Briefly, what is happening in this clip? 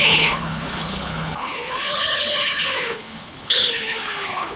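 Ginger-and-white kitten meowing over and over.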